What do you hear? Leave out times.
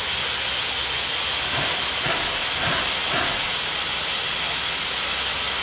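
Steam hissing steadily from Western Maryland 2-8-0 steam locomotive No. 734 standing still, with a few faint knocks.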